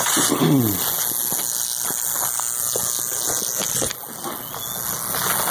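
High-voltage arc of a homemade Jacob's ladder buzzing and crackling between its two copper tubes as it climbs, with a sharp snap about four seconds in, after which it is briefly quieter before building back up.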